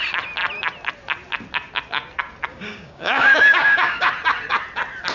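A man's cackling laugh. It opens with a rapid run of short "ha" bursts, about five a second. About three seconds in comes a long, high-pitched peal of laughter that trails off.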